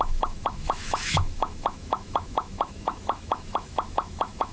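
Fingertips drumming on a wooden cutting board: an even run of short, hollow taps, about five a second, over a faint low hum. A brief whoosh and a soft thump come about a second in.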